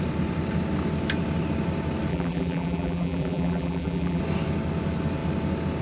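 Engine idling steadily, with a few faint clicks over it.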